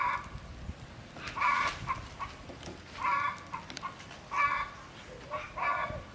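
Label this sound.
chicken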